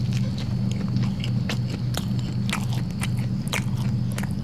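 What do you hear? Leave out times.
A person chewing and biting rice with squid and rendang eaten by hand, close to the microphone: many small sharp mouth clicks throughout, over a steady low hum.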